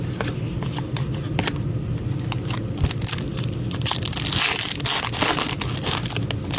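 Trading-card pack wrapper crinkling and tearing while the cards are handled, with scattered clicks and a denser burst of crinkling from about four seconds in that lasts a couple of seconds.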